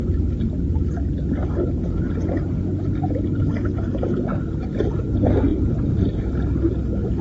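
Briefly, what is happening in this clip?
Small sea waves lapping and splashing against shoreline rocks: a low, steady wash with many small irregular splashes.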